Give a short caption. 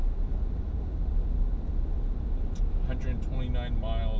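Steady low road and engine rumble inside the cab of a Ford F-350 pickup driving at road speed.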